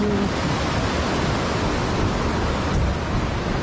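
Fast-flowing mountain river rushing over rocks and rapids: a steady, dense rush of white water.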